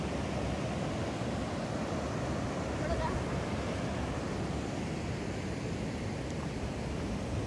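Small waterfall cascading over rocks into a pool: a steady rush of water.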